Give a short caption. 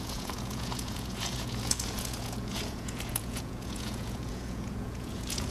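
Fishbowl slime, clear slime packed with plastic fishbowl beads, squeezed and kneaded by hand: dense crunching and crackling pops in repeated bursts with each squeeze. A faint low hum runs underneath.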